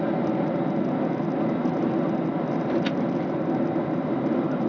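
Steady airliner cabin noise at cruise: the even rush of airflow and engines heard from a window seat. A brief click sounds about three seconds in.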